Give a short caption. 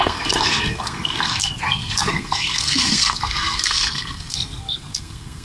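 Shallow pond water splashing and sloshing as people wade through it, with scattered sharp splashes.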